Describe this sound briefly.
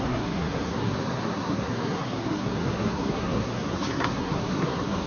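Steady rush of a small creek's flowing water, an even hiss.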